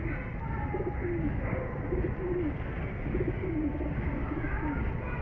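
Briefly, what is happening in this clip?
Domestic pigeons cooing.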